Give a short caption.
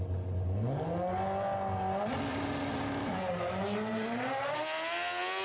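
Drag-racing motorcycles and cars at full throttle, one pass after another. A low steady rumble gives way to engine notes climbing in pitch through several gear changes.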